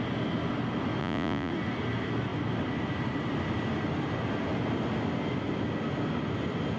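Steady rushing jet noise with a faint high whine held throughout, from a taxiing BAC One-Eleven's rear-mounted Rolls-Royce Spey engines.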